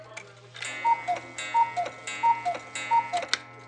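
Mechanical cuckoo clock calling four times: four two-note cuckoo calls, a higher note then a lower one, coming about every 0.7 s and each starting with a click. A ringing tone lingers under the calls.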